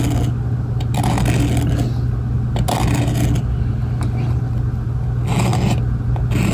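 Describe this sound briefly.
Green felt-tip marker scratching faintly across a small stretched canvas in short, irregular strokes as a flower stem and leaves are drawn, over a low steady hum.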